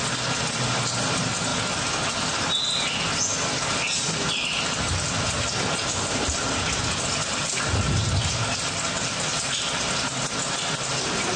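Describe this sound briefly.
Ambient soundscape accompanying a stage dance: a steady rushing, water-like noise with uneven low rumbles underneath and a few short high chirps scattered through it.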